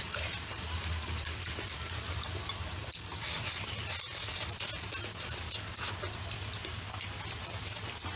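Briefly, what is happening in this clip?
Close-miked eating of stir-fried green peppers and rice: wet bites and chewing.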